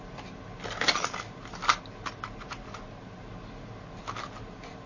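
Carded plastic blister packs of fishing lures handled and set down on a tabletop: a few light clicks and rustles, the loudest about a second in and just before two seconds.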